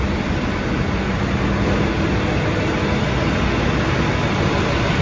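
Engine of a truck-mounted hydraulic crane running steadily while the crane lifts a heavy machine, with a faint steady hum over the noise.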